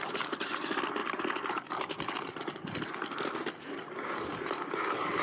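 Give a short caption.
RipStik caster board wheels rolling over stamped, brick-patterned paving, with an irregular rapid clatter of clicks as they cross the grooves.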